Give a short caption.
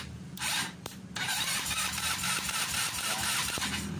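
Motorstar 150 motorcycle engine cranked by its starter in three long stretches with short breaks between them, without starting. The cranking spins the engine for a spark test at the plug cap held against metal.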